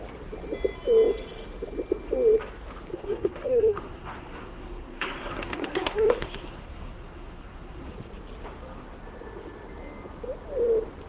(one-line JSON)
{"title": "Russia, Severodvinsk - Birds in the city", "date": "2013-01-04 13:15:00", "description": "Birds in the city\nrecorded on zoom h4n + roland cs-10em (binaural recording)\nптицы в одном из дворов города Северодвинска", "latitude": "64.54", "longitude": "39.78", "altitude": "7", "timezone": "Europe/Moscow"}